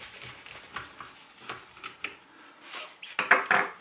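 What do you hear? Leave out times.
Screwdriver backing small screws out of an electric shower's plastic housing: scattered light clicks and scrapes of metal on plastic.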